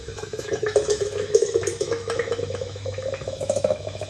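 Camden Stout nitro draught can being poured upended into a pint glass: beer splashing and fizzing into the glass, with a faint tone that climbs slowly as the glass fills.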